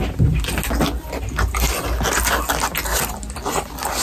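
Close-miked chewing of a mouthful of loaded fries: faint, irregular wet clicks and soft crunches of the mouth.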